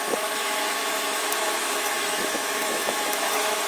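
Steady background hiss and hum, with a few faint light clicks from a thin wire and the CFL's plastic housing and circuit board being handled as the wire is wrapped onto a tube pin.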